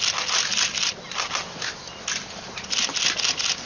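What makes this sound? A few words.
camera shutter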